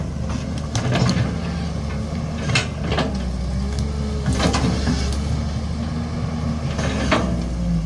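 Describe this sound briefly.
Tracked excavator's diesel engine running steadily under load as it digs, with repeated clanks and scrapes of the steel bucket biting into dirt and stones. A wavering whine comes and goes several times over the engine.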